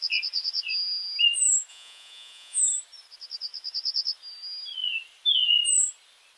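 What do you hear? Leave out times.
Small songbirds chirping, with short high notes and quick trills.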